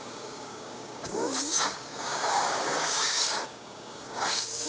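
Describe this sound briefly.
DEWALT Stealth Sonic 12-gallon wet/dry shop vacuum running steadily. Several times the hose is blocked and unblocked by hand, each time giving a brief louder rush of air and a shift in motor pitch.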